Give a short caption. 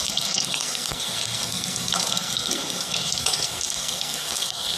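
Battered vadas frying in hot oil in a wok: a steady sizzle dotted with short clicks and pops.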